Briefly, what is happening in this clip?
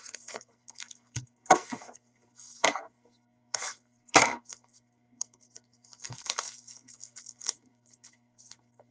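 Hands opening a 2013-14 Panini Select hockey card box: rustling and tearing of the cardboard and its wrapping, with many sharp taps and knocks as the box and the card packs are handled and set down. A faint low steady hum lies underneath.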